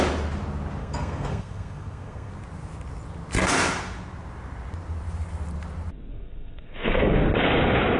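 Wooden recurve bow shot three times, each a sharp snap of the string on release: one at the start, one about three seconds in, and one about six and a half seconds in. The last is a longer, rougher noise with a second hit about half a second after the first.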